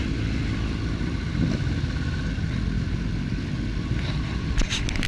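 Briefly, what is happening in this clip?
Motorcycle engine running at low road speed under wind rumble, its note rising and falling several times as the throttle is worked.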